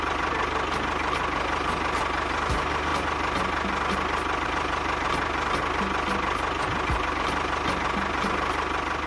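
Diesel tractor engine idling steadily with a regular knocking beat. A different sound breaks in just before the end.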